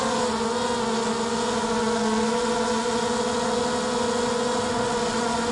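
Mini quadcopter's four MN2204 2300kv brushless motors spinning HQ 5030 props in fast, low flight: a steady whine with a slight waver in pitch, cut off abruptly at the very end.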